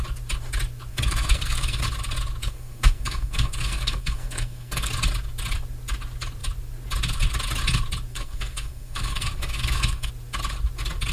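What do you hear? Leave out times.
Typing on a computer keyboard: a fast, uneven run of key clicks over a low steady hum.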